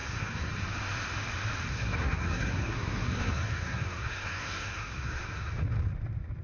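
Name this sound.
wind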